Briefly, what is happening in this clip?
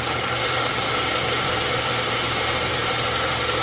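A steady, unchanging mechanical whir of a running motor, holding one even pitch with no revving or passing engines.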